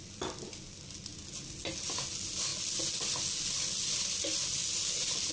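Wooden spatula stirring poha (flattened rice) in a pot on the stove, over a light sizzle that grows louder from about one and a half seconds in, with a few knocks of the spatula against the pot.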